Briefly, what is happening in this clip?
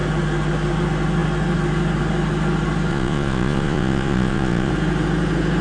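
A steady, unchanging low mechanical hum of a running engine.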